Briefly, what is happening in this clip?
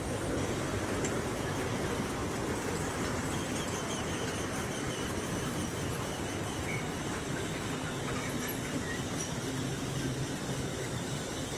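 Children's carousel of miniature cars and motorbikes running: a steady mechanical rumble of the turning ride's wheels and drive.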